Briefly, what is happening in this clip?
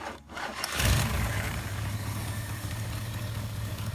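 1971 Ford pickup's engine started: a click.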